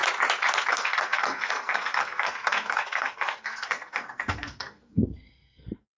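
Audience applauding: many hands clapping in a dense patter that thins out about four seconds in. A couple of brief thumps follow before the sound cuts off abruptly.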